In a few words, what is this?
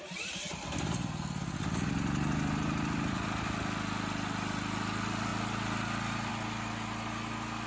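generator engine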